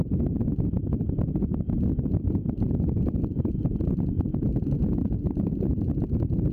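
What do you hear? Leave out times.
Motorcycle engine pulling along the road, its pitch climbing several times as it accelerates through the gears, under heavy wind rush on the bike-mounted microphone.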